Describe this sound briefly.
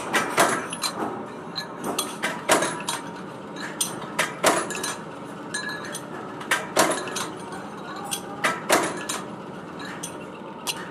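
Mechanical power press punching disc blanks out of steel plate.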